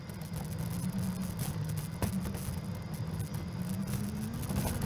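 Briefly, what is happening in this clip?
Suzuki Grand Vitara 4WD driving up a rough dirt track.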